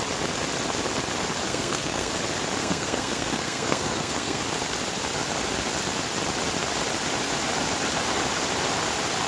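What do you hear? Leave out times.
Heavy rain falling steadily on ground and foliage, with floodwater running over the soil.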